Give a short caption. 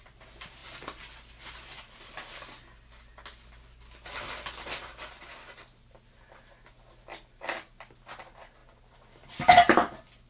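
Plastic bag of frozen shrimp rustling and crinkling as it is handled and tipped, with the shrimp tumbling out onto food in an aluminium foil pan.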